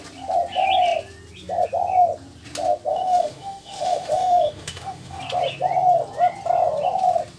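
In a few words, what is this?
bird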